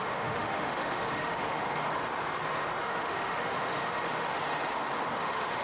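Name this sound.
jet engine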